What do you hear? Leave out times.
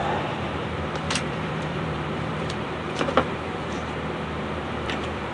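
Light plastic clicks and taps as the body shell of a model locomotive is pried off its chassis and handled. There are several sharp clicks spread out.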